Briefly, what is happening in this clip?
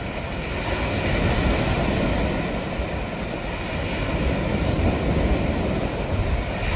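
Sea waves breaking and washing up a sandy beach.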